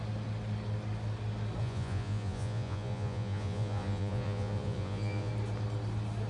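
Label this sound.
boat engine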